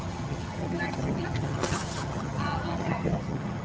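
Wind rumbling on a camcorder microphone, with short snatches of people's voices and a brief hiss about two seconds in.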